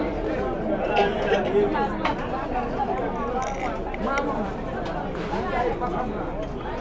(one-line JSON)
{"title": "Marche Kermel, Rue de Essarts, Dakar, Senegal - food market", "date": "2020-02-26 15:06:00", "latitude": "14.67", "longitude": "-17.43", "altitude": "18", "timezone": "Africa/Dakar"}